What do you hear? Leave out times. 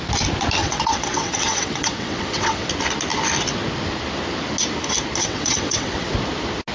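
Small clay pots clinking and knocking as they are picked up, set down and scraped out. The clinks come in several short flurries.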